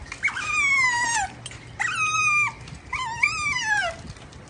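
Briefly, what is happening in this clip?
An otter squeaking.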